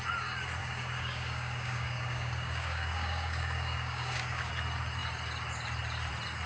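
Outdoor ambience under trees: crows cawing and small birds chirping over a steady low rumble.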